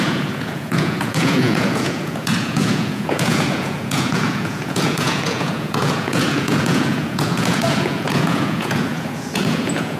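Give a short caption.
Several basketballs bouncing on a hardwood gym floor: many irregular thuds from players dribbling at the same time.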